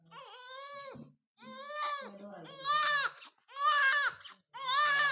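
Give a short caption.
Newborn baby crying just after birth.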